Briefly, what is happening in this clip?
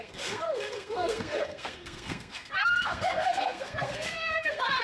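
Young girls shouting, squealing and laughing as they bounce on a trampoline.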